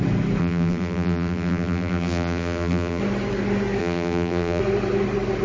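Steady machine hum: a low, even drone of a few held tones that does not change.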